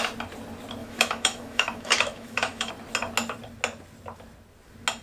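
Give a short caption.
Milling machine table being traversed to a new position: quick, irregular metallic clicks and rattles from the feed over a steady low hum.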